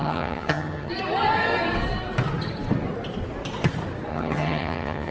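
Volleyball rally in a gymnasium: several sharp smacks of the ball being hit, the sharpest about half a second in and about three and a half seconds in, with players' and spectators' shouts between them, echoing in the hall.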